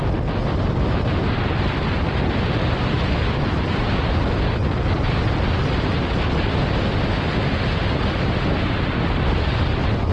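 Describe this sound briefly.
Loud, steady wind rushing over the microphone of a moving vehicle, with its engine and road noise running low underneath.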